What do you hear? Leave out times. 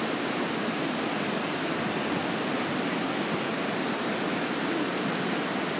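Steady rushing water, an even unbroken hiss with no distinct events.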